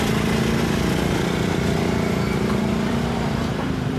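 Small motor scooter engine running close by, a steady low drone whose pitch shifts slightly near the end.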